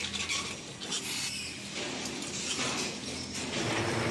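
Scattered knocks and rattles of steel farrowing-pen rails as piglets are handled for injection. About three and a half seconds in, a steady, louder drone sets in.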